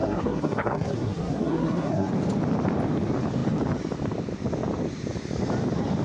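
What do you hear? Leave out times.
Wind on the microphone: a steady, loud low noise, with brief dips.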